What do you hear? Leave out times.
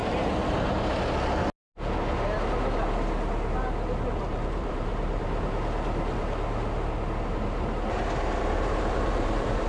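A small boat's engine running steadily under way, with a low hum, water rushing past the hull and wind on the microphone.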